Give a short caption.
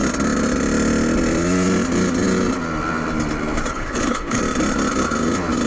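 Kawasaki KX100 single-cylinder two-stroke dirt bike engine revving as it is ridden, its pitch rising and falling again and again with the throttle.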